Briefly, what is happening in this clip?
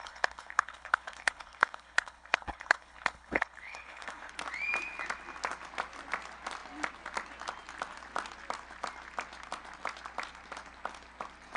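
Audience applauding.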